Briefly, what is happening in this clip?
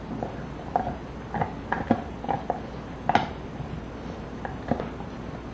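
Rottweiler gnawing a pork bone: faint, irregular clicks and crunches of teeth on bone.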